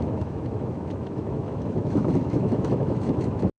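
Safari game-drive vehicle driving along a bush track: steady low engine and road rumble with wind buffeting the microphone and a few light knocks. The sound cuts off suddenly near the end.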